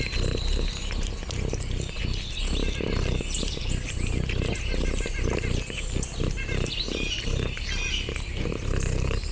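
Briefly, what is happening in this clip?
Orange tabby cat chewing and lip-smacking on sliced meat right at the microphone: a run of irregular clicks and smacks.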